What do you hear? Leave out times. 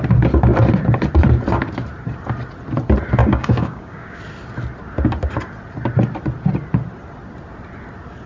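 Goats' hooves tapping and thumping on upturned hollow plastic tubs as the goats jump and scramble on them.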